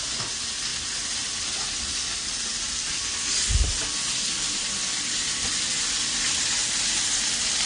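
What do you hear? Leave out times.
Seasoned chicken pieces sizzling in a frying pan: a steady frying hiss.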